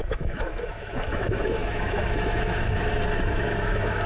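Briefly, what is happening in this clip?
Muffled underwater noise picked up by a submerged camera.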